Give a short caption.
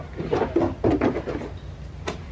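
A car's plastic inner wheel-arch liner being worked loose and pulled out: a few light clicks.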